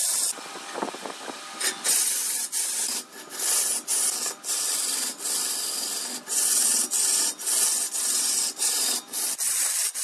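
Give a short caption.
Woodturning on a large wood lathe.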